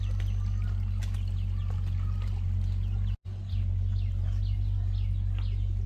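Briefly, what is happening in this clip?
Many quick bird chirps, over and over, above a steady low rumble that is the loudest thing throughout.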